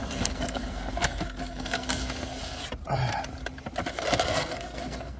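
Crumpled brown paper takeout bag crinkling and rustling as it is handled and a foam takeout container is pulled out of it: a run of irregular crackles over a low steady hum.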